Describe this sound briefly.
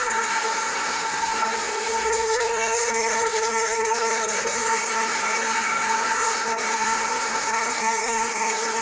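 Canister vacuum cleaner motor running steadily in blower mode, a loud whine over rushing air.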